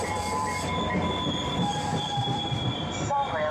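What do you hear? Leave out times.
SunRail commuter train's bilevel coaches rolling past at the platform as the train pulls into the station, their wheels squealing. The squeal is several steady high tones that change pitch as the cars pass, over the rumble of the train.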